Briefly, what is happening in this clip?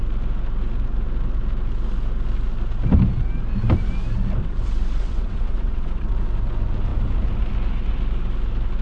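A car driving, heard from inside the cabin.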